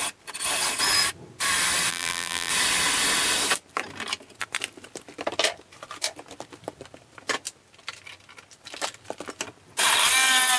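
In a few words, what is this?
power drill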